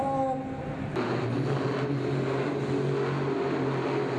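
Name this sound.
tractor engine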